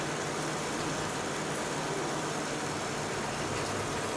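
Mercedes-Benz 208 D van's diesel engine running steadily with a low, even hum.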